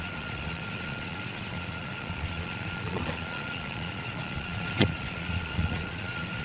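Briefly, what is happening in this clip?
Car engine running at low speed as the car rolls slowly along a wooded dirt track, an uneven low rumble under steady hiss and a thin high hum.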